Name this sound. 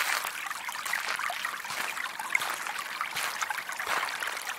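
running water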